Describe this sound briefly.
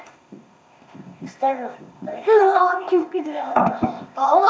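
Kitchenware clatter: a plastic food-chopper container and a metal spoon knocking and clinking against a ceramic bowl and the table.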